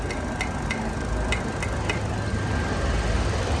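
Steady low rumble of motor traffic, with several light clicks in the first half.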